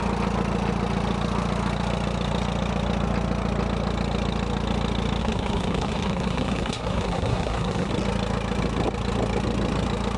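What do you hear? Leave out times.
1946 Case DC tractor's four-cylinder engine running steadily.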